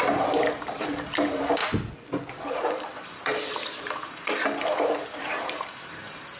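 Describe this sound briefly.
A wooden spoon stirring hot water into mashed potatoes in a metal pot: liquid sloshing, with irregular knocks of the spoon against the pot.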